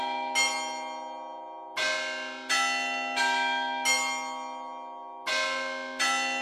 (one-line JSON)
{"title": "Pl. des Héros, Arras, France - Carillon - Beffroi - Arras", "date": "2020-06-17 10:00:00", "description": "Arras (Pas-de-Calais)\nCarillon du beffroi d'Arras - Ritournelles automatisées\nl'heure - le quart-d'heure - la demi-heure - les trois-quart-d'heure", "latitude": "50.29", "longitude": "2.78", "altitude": "77", "timezone": "Europe/Paris"}